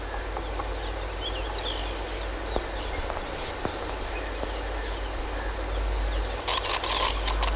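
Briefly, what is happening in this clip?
Outdoor field recording: scattered small bird chirps over a steady low rumble.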